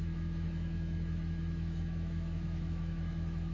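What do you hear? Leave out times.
A large engine running steadily at a constant speed, with a few faint clicks.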